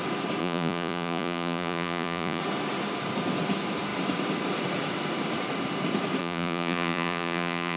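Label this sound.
freight train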